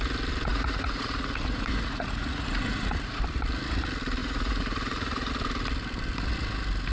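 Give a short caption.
Dual-sport dirt bike's engine running steadily at low trail speed, with frequent clicks and rattles from the bike jolting over rough dirt.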